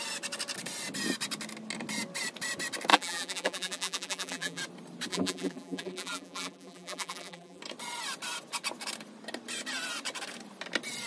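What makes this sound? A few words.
drill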